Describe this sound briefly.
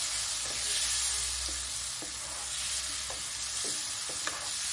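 Spice paste sizzling in hot oil in a non-stick wok, stirred and scraped with a wooden spatula, with scattered small knocks.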